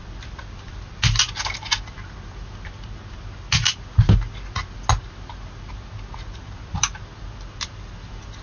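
Sharp clicks and snaps of a spring-loaded automatic wire stripper closing on a red wire and pulling its insulation off, the loudest about a second and a half and three and a half seconds in. Scattered small clicks follow as the stripped wire is handled into a plastic screw terminal connector.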